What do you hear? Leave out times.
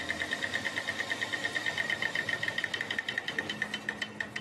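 Metal lathe turning the welded section of a splined truck driveshaft.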